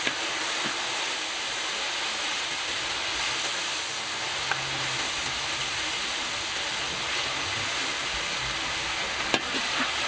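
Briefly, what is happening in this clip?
Garlic sizzling steadily in hot oil in a steel wok, starting suddenly and staying loud, with a spatula scraping and clicking against the wok as it is stirred.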